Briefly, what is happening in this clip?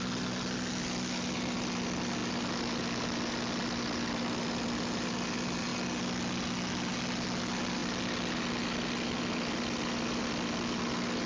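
Packard Merlin V-12 engine of a two-seat P-51 Mustang running steadily at cruise, heard from inside the cockpit under heavy rushing air noise.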